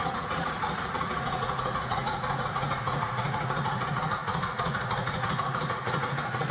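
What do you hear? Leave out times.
Kawasaki Vulcan 1500 Classic V-twin engine breathing through an aftermarket Vance & Hines 2-into-1 exhaust.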